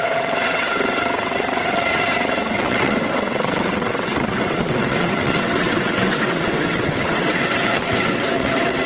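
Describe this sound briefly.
Eurocopter AS365 Dauphin twin-turbine air ambulance helicopter lifting off and climbing out overhead. A steady turbine whine runs over the rotor noise.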